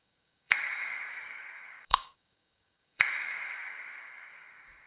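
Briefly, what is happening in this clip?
Percussion one-shot samples from a drum library previewed one at a time.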